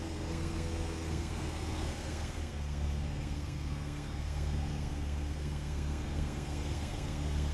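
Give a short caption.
Small experimental airplane's piston engine and propeller heard from inside the cockpit as a steady low drone.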